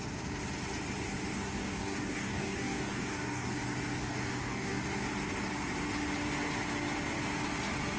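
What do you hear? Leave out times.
Massey Ferguson 9540 combine running steadily under load while harvesting soybeans: an engine and threshing drone with an even hiss.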